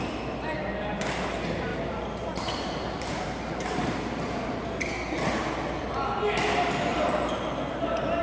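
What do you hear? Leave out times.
Badminton rally: sharp racket strikes on the shuttlecock at irregular intervals, echoing in a large sports hall over a steady murmur of voices.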